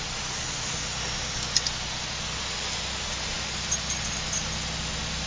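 Volvo VNL 730 semi truck cab at highway speed in the rain: steady engine drone under a constant hiss of tyres on wet pavement, with a few faint clicks and ticks.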